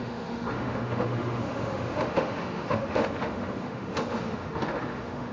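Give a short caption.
Excavator working.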